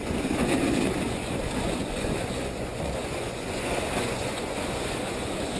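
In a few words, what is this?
wind noise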